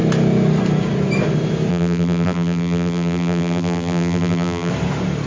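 Yamaha NMAX 155 single-cylinder engine, bored up to 63 mm, running steadily while its aftermarket ECU is being set, slowly getting quieter. A few light clicks sound over it.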